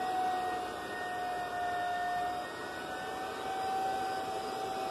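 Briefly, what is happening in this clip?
Electric high-speed floor burnisher running with its pad spinning on a tiled floor: a steady motor whine whose pitch and loudness waver slightly as the machine is swung from side to side.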